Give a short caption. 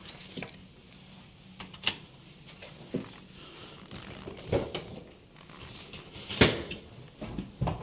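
Scattered soft knocks and shuffles of someone moving about a small, quiet room.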